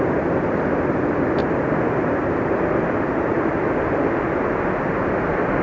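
Steady, even rushing noise with no distinct events and no high end.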